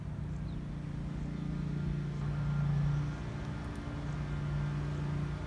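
A motor vehicle's engine running nearby: a low, steady hum that grows louder about two and a half seconds in, dips, and swells again near the end.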